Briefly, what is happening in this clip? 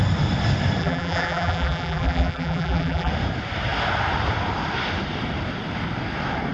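Airbus A330's twin jet engines spooling up to high thrust for the takeoff roll.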